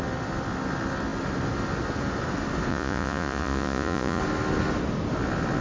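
Fully faired sport motorcycle's engine running at highway speed, around 70 km/h, mixed with wind noise, picked up by an earphone mic inside the rider's helmet. The engine note stays steady and gets a little louder near the end as the bike speeds up.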